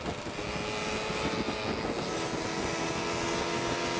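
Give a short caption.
Small two-stroke engine running under way, heard from on board.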